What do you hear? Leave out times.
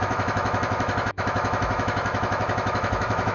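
13-horsepower engine of a high-pressure sewer jetter running steadily, warming up after a morning cold start.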